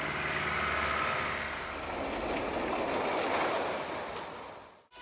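Engine of a loaded three-wheeled farm truck running steadily for about two seconds. It then gives way to a louder rushing noise with no clear pitch, which fades out just before the end.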